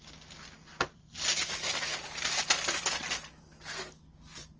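Sheets of paper, coffee-dyed paper and a mini legal pad, rustling and sliding as they are handled. There is a sharp tap about a second in, a dense stretch of rustling in the middle, and two short rustles near the end.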